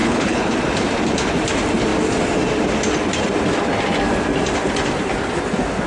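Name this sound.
train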